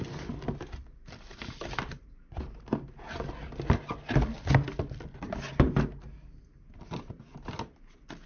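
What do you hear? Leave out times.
Cardboard box being opened and unpacked by hand: card flaps rustling and scraping, plastic packaging crinkling, and a run of sharp knocks and thumps as the plastic energiser unit and its contents are handled and pulled out.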